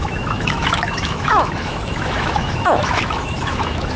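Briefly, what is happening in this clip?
Water trickling and dribbling as an American alligator moves through duckweed-covered swamp water. A few short, falling chirps, typical of alligator hatchlings calling, sound over a steady, pulsing high tone.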